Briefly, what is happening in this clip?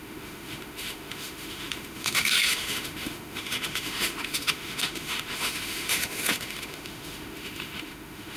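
Cardboard valve box being opened by hand: scattered scrapes and snaps of the card.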